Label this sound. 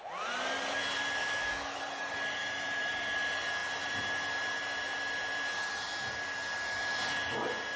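hair dryer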